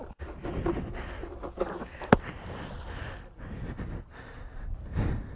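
Footsteps on wet gravel and mud, with an uneven rustle of movement and a single sharp click about two seconds in.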